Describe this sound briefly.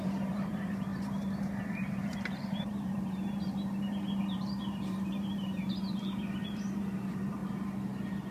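A steady low motor hum that holds one pitch throughout.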